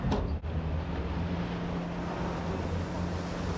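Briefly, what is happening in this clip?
Tour speedboat's Suzuki outboard motors running under way, a steady low engine drone under rushing wind and water noise.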